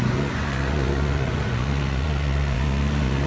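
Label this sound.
toy crane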